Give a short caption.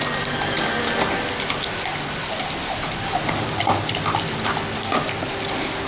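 Rhodesian Ridgeback licking yogurt from a small bowl.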